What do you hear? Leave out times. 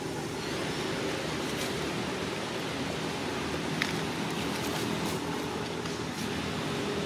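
Steady outdoor background noise, a low hum under a hiss.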